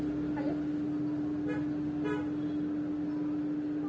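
A steady hum held at one pitch throughout, with faint voices in the background a few times.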